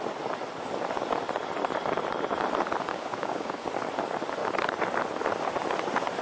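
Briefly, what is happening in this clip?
Wind buffeting the camera microphone on a road bicycle riding at speed: a steady, gusty rush of noise.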